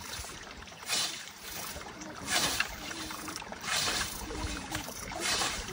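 A hand scythe swishing through tall grass in steady mowing strokes, five swishes about a second and a half apart.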